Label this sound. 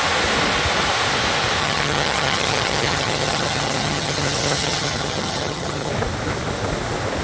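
ocean waves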